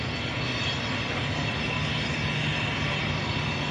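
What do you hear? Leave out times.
Steady low rumble of ambient outdoor noise, even throughout, with no distinct events standing out.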